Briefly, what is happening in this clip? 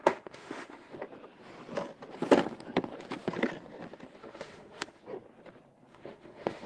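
Scissors snipping the plastic ties that hold a Barbie doll in her box, with the packaging handled.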